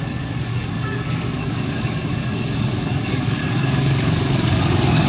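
A motor engine drones steadily, growing louder over the last second or two, with a thin steady high whine above it.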